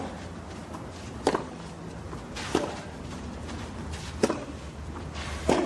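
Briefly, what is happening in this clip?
Tennis rally on clay.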